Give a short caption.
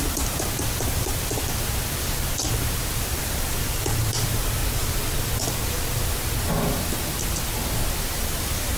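Typing on a computer keyboard: irregular keystrokes and short runs of keys.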